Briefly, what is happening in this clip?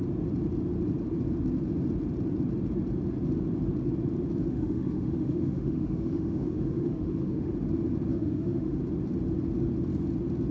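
Steady cabin noise inside a Boeing 737-800 from a window seat over the wing: the constant low rumble of its CFM56-7B turbofan engines and the airflow past the fuselage.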